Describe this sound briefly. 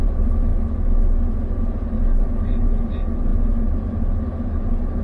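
Car driving at road speed, heard from inside the cabin.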